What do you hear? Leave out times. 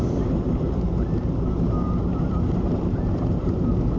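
GAZ M-20 Pobeda heard from inside while driving.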